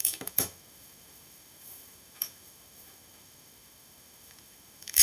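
Plastic Lego bricks clicking as they are pressed onto a Lego plate: two clicks near the start, a faint one a couple of seconds in, and a louder single click about five seconds in.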